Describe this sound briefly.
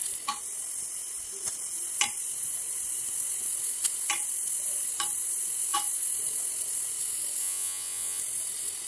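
Gas welding torch flame hissing steadily while aluminum filler rod is melted into an aluminum engine block.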